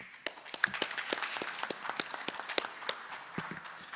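Audience applauding: many pairs of hands clapping in a dense, steady patter.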